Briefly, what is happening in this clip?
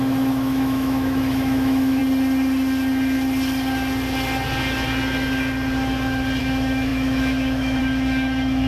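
MBTA commuter rail diesel locomotive and train pulling away, its engine running with a strong steady hum and a low rumble.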